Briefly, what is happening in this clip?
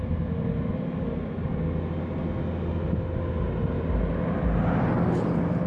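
Engines of road-paving machinery running steadily at the roadside.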